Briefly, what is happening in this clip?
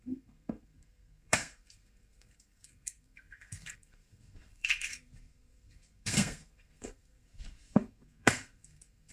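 Eggs being cracked open by hand.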